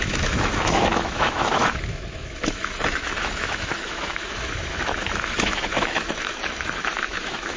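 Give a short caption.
Mountain bike rolling fast down a rocky dirt trail: tyres crunching over gravel and loose stones, with the bike knocking and rattling over bumps and a steady low rumble underneath.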